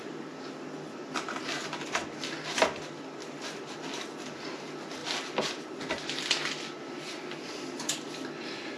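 Cookie dough being rolled by hand and pressed into a metal muffin tin: soft handling noises with scattered light taps, and a sharper knock about two and a half seconds in.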